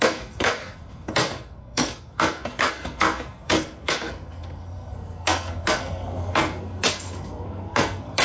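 Mallet knocking apart a plastic shelving unit, striking its frame joints in a string of sharp knocks about two a second, with a brief pause about halfway through.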